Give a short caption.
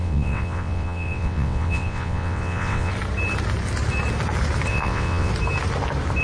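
Nissan Vanette 4x4 flatbed truck's engine running at low speed as it is driven.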